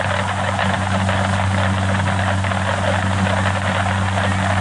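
Steady hiss and crackle over a low, constant hum: the background noise of an old film soundtrack.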